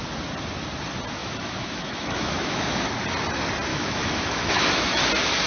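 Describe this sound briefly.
Ocean surf breaking on a beach.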